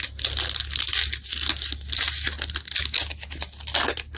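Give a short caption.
Clear plastic wrapper of a vintage baseball-card pack crinkling and tearing as fingers peel it off the stack of cards. The crackling comes in uneven spells.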